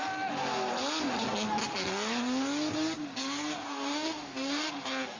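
BMW 3 Series (E36) rally car engine revving hard and dropping again and again as the car drives past, its pitch climbing and falling with the throttle and gear changes, with short sharp crackles in the second half.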